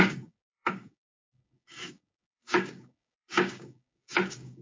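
Kitchen knife chopping through a cucumber onto a cutting board: six chops, about one every 0.8 seconds, each a sharp tap with a short tail.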